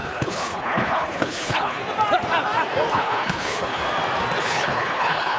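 Ringside sound of a pro boxing bout in progress: gloved punches landing with sharp smacks, several short hissing bursts, and shouting voices from the crowd and corners.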